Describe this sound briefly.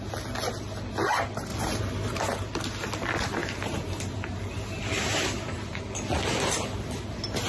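Handling noise: irregular rustling and light knocks as gear is moved about right next to the microphone.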